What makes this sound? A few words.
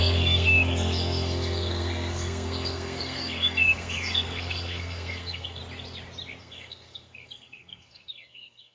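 soundtrack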